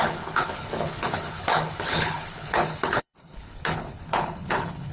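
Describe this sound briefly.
Metal spatula stirring raw-mango pieces and coconut-curd paste in a nonstick frying pan, with irregular clicks and scrapes of metal on the pan over a faint sizzle as the mixture sautés.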